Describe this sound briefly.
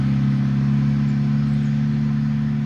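2000 Ford Focus LX's four-cylinder engine running through a straight-piped exhaust as the car drives past.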